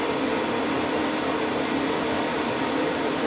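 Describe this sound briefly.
Kirby vacuum cleaner motor with its direct-drive fan switched on, running loud and steady with a whine while its hose is capped by a suction gauge.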